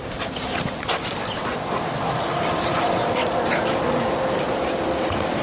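Two dogs play-fighting on grass: scuffling with a few sharp clicks.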